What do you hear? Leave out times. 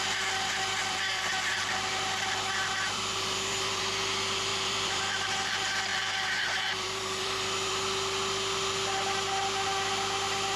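Hand-held high-speed rotary tool whining as a small bit grinds at a radiator fin around a pinhole leak, with scratchy grinding swelling and fading as the bit bites and its pitch shifting slightly under load.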